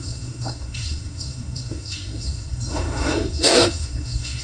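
A single short, sharp snort-like blow of breath about three and a half seconds in, just after a softer intake of breath.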